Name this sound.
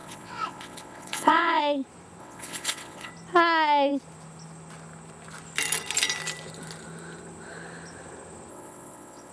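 child voice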